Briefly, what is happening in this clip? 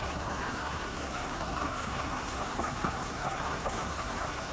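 Water from a garden koi pond's waterfall splashing and trickling steadily into the pond.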